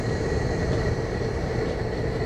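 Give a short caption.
Steady machine hum with a low rumble and a constant pitched whine. A faint tap or two of a knife on a plastic cutting board.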